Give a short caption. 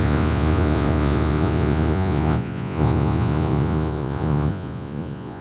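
Tractor's diesel engine idling steadily with a low, even hum.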